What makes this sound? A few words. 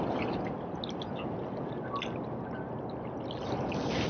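waves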